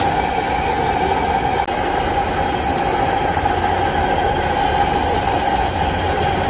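Steady hiss with a constant mid-pitched whine from the cooker under a pot of stew at a rolling boil, unchanging throughout.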